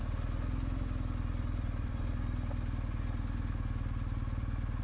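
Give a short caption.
Motorcycle engine running at low speed on a rough dirt track.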